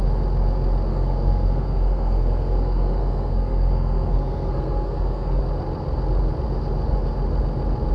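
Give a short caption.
Jeep Wrangler Rubicon driving slowly up a rocky dirt trail, its engine running at low speed with a steady low rumble.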